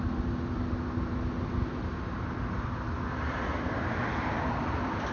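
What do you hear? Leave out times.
Vehicle noise in the open: a steady low rumble and hum.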